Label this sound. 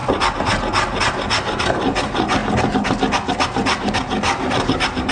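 hand plane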